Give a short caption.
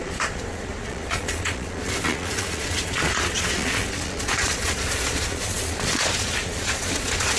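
Plastic bubble wrap being handled and pulled open by hand.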